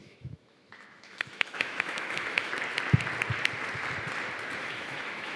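Audience applauding after a talk: scattered claps begin about half a second in and build into steady applause. One low thump about two and a half seconds in stands out above the clapping.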